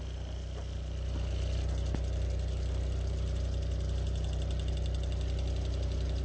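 Steady low hum of an engine running, growing a little louder about one and a half seconds in, with a faint even hiss over it.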